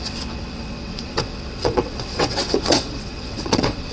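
Plastic fence-charger case being handled and pressed together, giving a run of irregular clicks and knocks; the sharpest comes about three seconds in, with a close pair just before the end.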